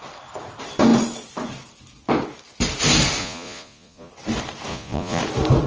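Someone coming in through an apartment front door: the door shutting, footsteps, and cloth and a bag rustling close to the microphone as a shirt is taken off. A sharp knock about half a second in, another about two seconds in, and longer bouts of rustling after each.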